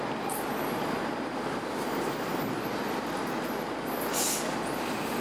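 Steady rushing background noise with no speech, with a brief soft hiss about four seconds in.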